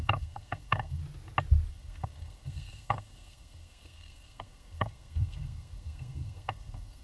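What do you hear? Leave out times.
Small aluminium boat on the water: water slapping against the hull, with irregular knocks and clicks and a low rumble.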